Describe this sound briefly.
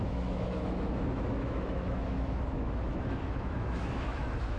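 Steady rumble and wind noise from riding a bicycle with an action camera, mixed with road traffic.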